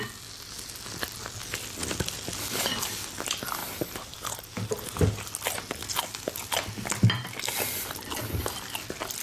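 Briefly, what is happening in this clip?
Steak sizzling steadily on a hot stone grill plate, heard close up as a continuous hiss. Scattered clicks, crackles and a few deeper knocks come from handling and eating close to the microphone.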